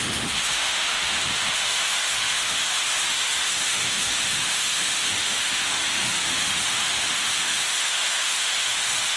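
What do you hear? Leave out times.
Heavy monsoon rain falling steadily: a dense, even hiss, with a low rumble that comes and goes underneath.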